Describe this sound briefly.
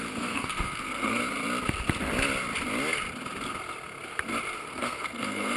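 Off-road dirt bike engine running under way on a tight trail, its pitch rising and falling with the throttle, heard through the camera's waterproof case. Several sharp knocks stand out over the engine at scattered moments.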